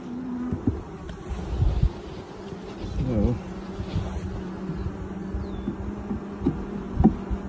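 Honey bees buzzing in a steady hum over the open frames of a Langstroth hive.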